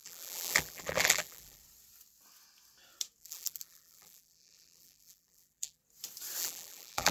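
Rustling of a plastic bag and a cloth being handled, in a few short bursts, with a couple of sharp clicks in between.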